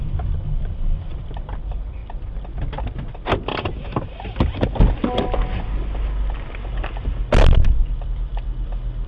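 Recording from a dashcam inside a stopped car, over a steady low hum: scattered clicks and knocks, then about seven seconds in one loud, short burst, the car door being opened as the driver gets out.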